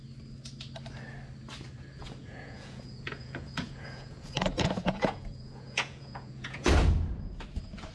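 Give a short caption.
Handling noises as the camera is carried and set down.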